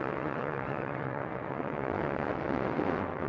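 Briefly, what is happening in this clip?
Motorcycle slowing down on the highway: wind rush and engine noise fading gradually.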